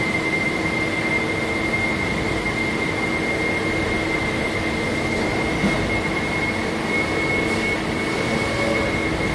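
Factory ambience: a steady wash of machinery noise with a constant high-pitched whine and a lower steady hum.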